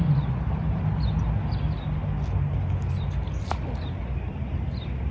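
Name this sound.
car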